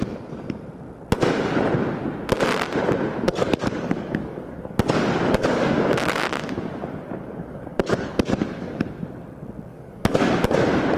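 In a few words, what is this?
fireworks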